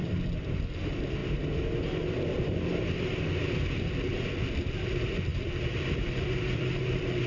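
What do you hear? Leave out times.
Car driving along a road.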